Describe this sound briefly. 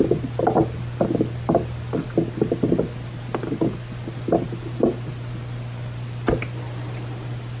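Baby carrots and a plastic spoon handled in the water of a toy play sink's plastic basin.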